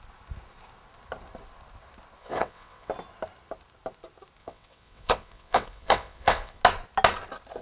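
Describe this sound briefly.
A hammer striking a steel cat's paw nail puller driven into a rotten wooden fence board.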